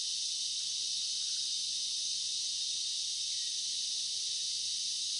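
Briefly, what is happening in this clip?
Rainforest insect chorus: a loud, steady, high-pitched drone that holds without a break.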